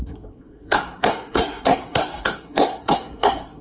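Hand clapping: about nine sharp claps in a steady rhythm, roughly three a second, starting about a second in. A single short click comes at the very start.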